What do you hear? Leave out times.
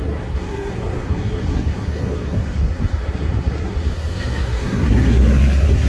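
A passing vehicle.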